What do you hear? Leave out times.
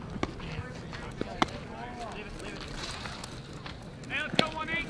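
Open-air ballfield sound: distant voices of players and spectators calling out now and then over a low steady rumble, with occasional sharp knocks.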